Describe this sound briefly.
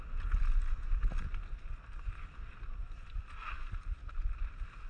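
Mountain bike descending fast on a dry dirt trail: wind buffets the rider-mounted camera's microphone in a low rumble, over steady tyre noise on the dirt. A few sharp knocks and rattles come from the bike hitting bumps.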